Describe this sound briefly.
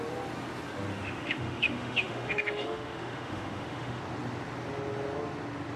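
Steady engine hum of a Cat 6015B hydraulic mining excavator at work.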